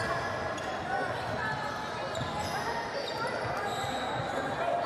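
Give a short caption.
Basketball game sounds in an echoing gym: a ball bouncing on the hardwood court, with players' and spectators' voices and calls going on throughout.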